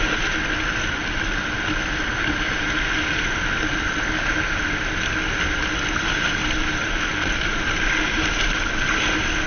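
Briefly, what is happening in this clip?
Steady rush of fast river whitewater around a kayak running rapids at high water, with paddle splashes.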